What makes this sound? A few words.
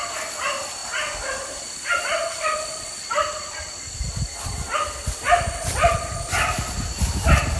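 dog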